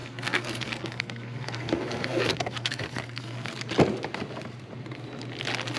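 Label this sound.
plastic packaging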